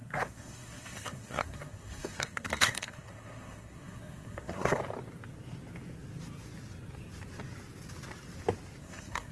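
Dry, crumbly soil being crumbled by hand and sifting down onto a loose pile: soft gritty rustling with scattered crackles of small clods and grit, the loudest about four and a half seconds in. A steady low rumble runs underneath.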